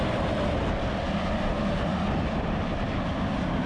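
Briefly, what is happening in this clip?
Heavy vehicle's engine running steadily.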